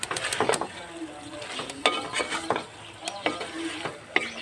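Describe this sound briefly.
Chicken pieces sizzling in hot oil and spice paste in a metal pot while a wooden spatula stirs them, with many irregular knocks and scrapes of the spatula against the pot.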